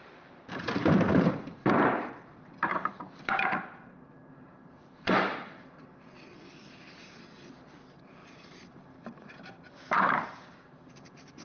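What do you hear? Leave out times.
Pieces of wood being handled in a workshop.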